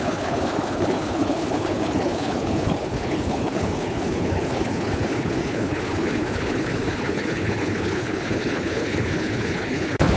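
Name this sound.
stream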